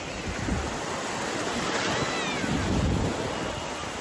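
Sea waves washing and breaking in shallow surf, with wind buffeting the microphone; the rumble swells strongest a little past the middle. A brief faint high cry sounds about two seconds in.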